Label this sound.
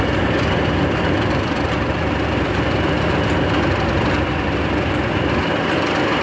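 diesel locomotive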